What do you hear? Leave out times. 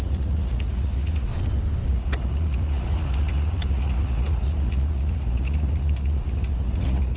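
Loud, steady low rumble of an AC sleeper bus's engine and road noise inside the cabin, with scattered small clicks and rattles.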